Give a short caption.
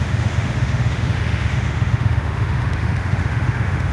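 Steady low rumble of a crowd of motorcycles idling, with road traffic.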